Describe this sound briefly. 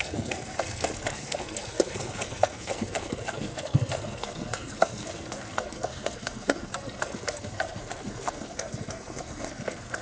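Water splashing and dripping busily, as many quick small splashes.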